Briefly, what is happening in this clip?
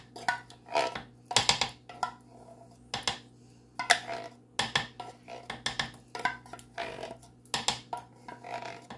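A wooden spoon scraping and tapping inside a jar of thick Alfredo sauce, scooping out the last of it: a string of short, irregular scrapes and clicks with brief pauses between them.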